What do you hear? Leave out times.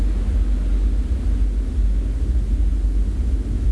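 A steady, deep rumbling drone, even and unbroken throughout.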